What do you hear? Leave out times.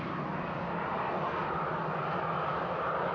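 Airbus A319 turbofan engines running with a steady whine over a low rumble.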